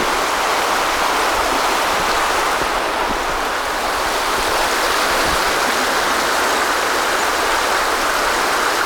river Drava, Loka - black river, white stones ...